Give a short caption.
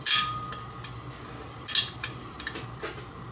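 Manganese heptoxide blobs exploding in ethanol inside a glass beaker.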